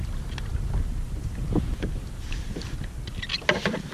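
Wind rumbling on the microphone, with scattered light knocks and ticks, a few of them bunched together near the end.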